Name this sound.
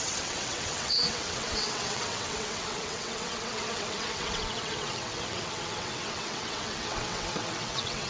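insect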